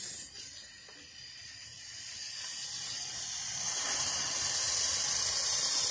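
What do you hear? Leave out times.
Live steam hissing from a model twin-cylinder oscillating steam engine running off a small vertical boiler.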